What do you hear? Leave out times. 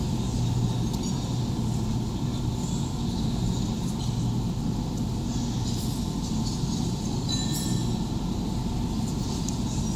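Eurostar high-speed electric train moving slowly along the platform: a steady low electric hum, with faint scattered clicks.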